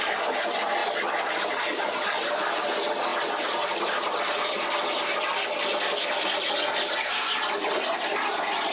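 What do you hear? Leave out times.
Air plasma torch on a Langmuir Systems CrossFire CNC plasma table cutting 16-gauge steel sheet.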